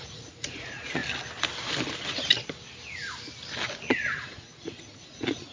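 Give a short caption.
Rustling and crackling as a snake plant's leaves and its plastic bag pot are handled, with sharp clicks scattered throughout. Several short downward-sliding chirps, typical of birds, sound over it.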